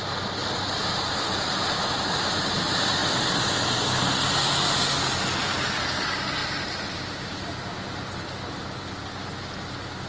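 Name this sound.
rain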